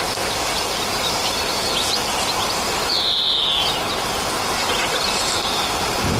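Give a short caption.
A wild bird calling at intervals.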